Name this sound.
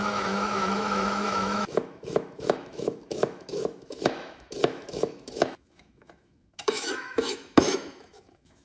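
blender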